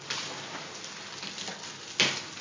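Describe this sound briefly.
Unpacking noises: cardboard box parts and protective plastic film and tape being handled and peeled off a new 3D printer's glass panels, giving irregular rustling, crinkling and scraping.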